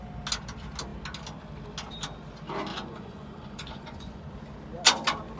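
Construction-site noise: a steady low machine hum with scattered clinks and knocks, and two sharp knocks in quick succession about a second before the end.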